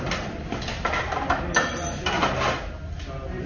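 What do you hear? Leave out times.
Busy restaurant ambience: background diners' voices, with scattered short clinks of spoons and cutlery against plates and dishes.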